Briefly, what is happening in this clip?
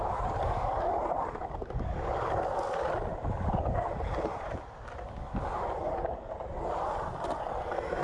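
Skateboard wheels rolling and carving across a concrete bowl.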